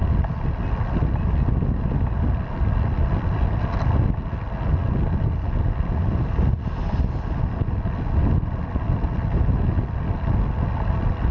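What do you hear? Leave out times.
Steady wind buffeting on the microphone of a camera mounted on a moving road bike, mixed with tyre and road noise.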